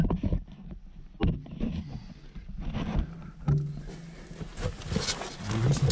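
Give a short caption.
Wooden knocks and creaks of an old log attic as someone moves about in it.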